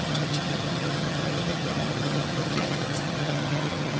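A steady low hum with a hiss over it, as of a fan or small motor running, with a couple of faint ticks.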